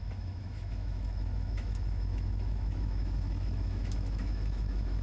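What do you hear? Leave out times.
Diesel freight locomotive approaching and passing close by, its deep engine sound growing steadily louder.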